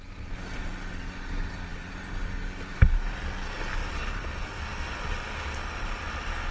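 Open-frame off-road buggy driving on a dirt track: its engine and a low wind rumble on the microphone, with one sharp knock a little over two and a half seconds in.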